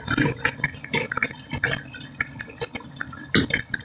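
Chicken pieces in oil crackling faintly in a stainless steel pot: irregular small pops and ticks, a few a second.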